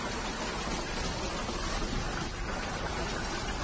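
Large hailstones pelting down on a lawn and paving slabs in a heavy hailstorm: a dense, steady hiss of countless impacts.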